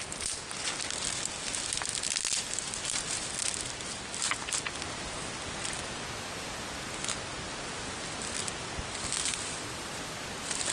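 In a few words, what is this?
twigs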